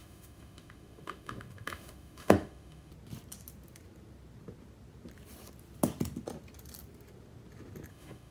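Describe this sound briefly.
Paper sounds at a desk: a few sharp taps and clicks.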